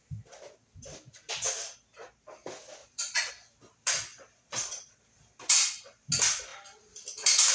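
Footsteps coming closer and then climbing an aluminium ladder: a series of knocks and scuffs, one or two a second, growing louder toward the end.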